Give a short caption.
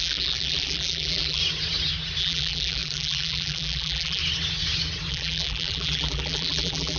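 A flock of budgerigars chattering and warbling without pause, many short chirps and squeaks overlapping, over a steady low hum.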